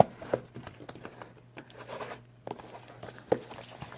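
A cardboard shipping box being handled on a table: a sharp knock right at the start, then a few lighter knocks and scrapes as fingers work at its taped-shut flaps.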